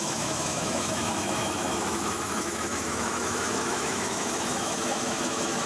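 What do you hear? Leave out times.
Cotton-cleaning machine running steadily alongside a tractor engine: a dense, continuous mechanical noise with a steady engine hum.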